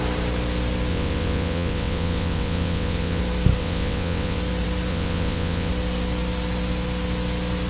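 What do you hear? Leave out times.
Steady mains hum and hiss on an old amateur film soundtrack.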